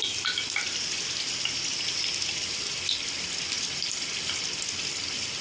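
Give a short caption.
Potato fries frying in hot ghee in a wok: a steady sizzle with scattered crackles and pops.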